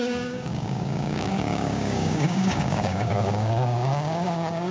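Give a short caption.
WRC Rally1 cars' turbocharged engines revving hard on gravel, the engine note climbing and dropping sharply again and again through gear changes as the cars pass, over the hiss of sprayed gravel.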